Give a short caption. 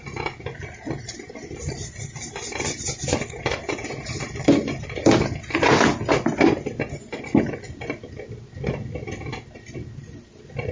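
Spice shakers and containers being handled over a bowl of raw chicken.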